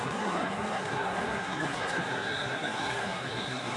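Loud, steady street din of a protest crowd, with a few faint held tones partway through.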